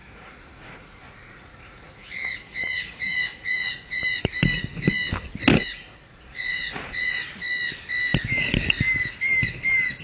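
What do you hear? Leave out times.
An ocelot's face, nose and whiskers knocking and rubbing against a small camera's housing, giving sharp irregular knocks and rubbing.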